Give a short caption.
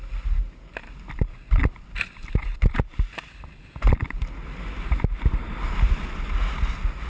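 Skis scraping and chattering over snow during a downhill run, with wind buffeting the GoPro's microphone as a low rumble and scattered sharp knocks.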